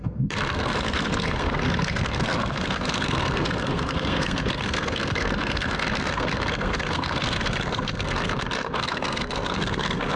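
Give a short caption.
A boat running through a rain squall.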